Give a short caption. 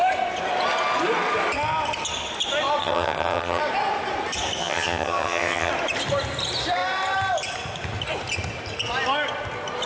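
Live basketball play on a hardwood court in a large arena: a ball being dribbled, sneakers squeaking in short chirps, and players' voices and crowd chatter echoing through the hall.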